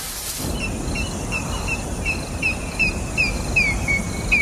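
Savanna ambience: a bird repeats short chirps that fall in pitch, about three a second, over a low rumbling background. Both come in about a second in.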